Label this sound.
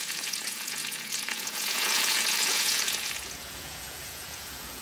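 deep frying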